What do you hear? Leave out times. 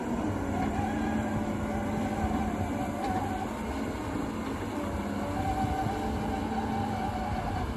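Hyundai Robex 200 LC crawler excavator on the move, its Cummins 6BT5.9 diesel running steadily under load while the steel tracks clank and squeal.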